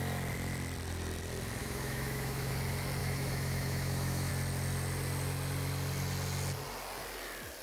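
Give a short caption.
Jigsaw cutting plywood, running steadily with a low buzz and a high motor whine.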